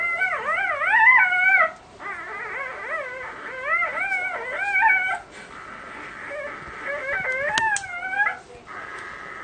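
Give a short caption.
A three-day-old Siberian husky puppy squealing and whining while nursing, in repeated bouts of wavering cries that rise and fall in pitch, with short pauses between them.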